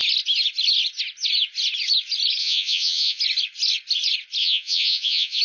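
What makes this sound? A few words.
house sparrow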